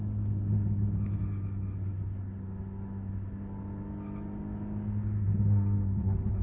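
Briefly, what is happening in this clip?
Honda Civic EG6 VTi's 1.6-litre four-cylinder engine droning steadily at cruising revs, heard from inside the stripped cabin over road noise. It swells slightly a couple of times.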